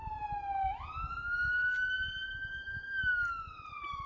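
A wailing siren, its pitch sliding slowly down, jumping back up about half a second in, climbing, then falling again from about two and a half seconds in. A low rumble runs underneath.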